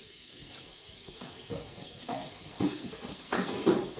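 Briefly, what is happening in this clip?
Huskies scuffling and shifting about on a leather sofa.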